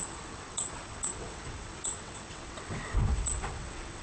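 Computer mouse button clicking five times at uneven intervals as a document page is dragged with the hand tool, with a brief soft low thump a little after three seconds in.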